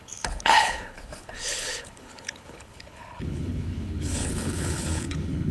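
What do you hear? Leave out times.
Eating from a camping pot: small clicks and scrapes of chopsticks and a spoon against the metal pot and its lid.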